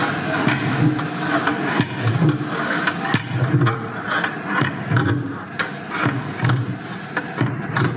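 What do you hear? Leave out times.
A long metal ladle scraping and knocking against the sides of a large metal cooking pot as thick haleem is stirred, with many irregular sharp clicks. A steady low rumble runs underneath.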